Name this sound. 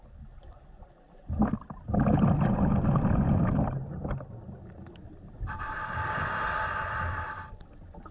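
scuba regulator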